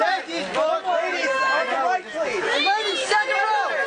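Several voices talking and calling out over one another without a break: the chatter of photographers on a press line.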